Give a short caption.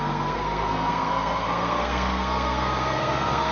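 2015 Massey Ferguson 1759 compact tractor's diesel engine idling quietly.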